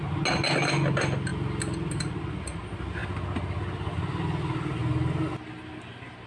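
A small aluminium pot lid clinks against a tiny metal pot several times in quick succession about half a second in, with a few lighter clicks after. A steady low hum runs underneath and drops away near the end.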